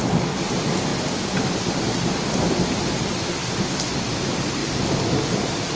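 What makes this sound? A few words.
thunderstorm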